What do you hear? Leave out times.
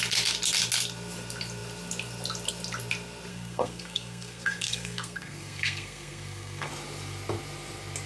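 A wooden spoon stirring in a metal saucepan.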